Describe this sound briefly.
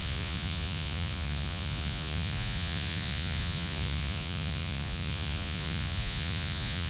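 Compressed-air paint spray gun hissing steadily as it lays down a base coat of automotive paint.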